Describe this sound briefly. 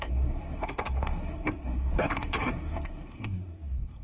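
Metal clinking, clicks and knocks of hands and tools working loose the bolts and switch box of a conventional sewing-machine motor under an industrial straight-stitch table.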